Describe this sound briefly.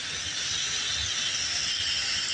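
Diced carrot, green beans and Chinese sausage sizzling quietly in a wok: a steady high hiss with a few faint ticks.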